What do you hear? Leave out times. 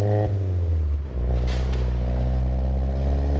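Exhaust of an Alfa Romeo 159's 1750 TBi turbocharged four-cylinder, heard right at the tailpipe: an aftermarket downpipe, with the mid-silencer replaced by a Vibrant resonator. The engine revs up through the gears.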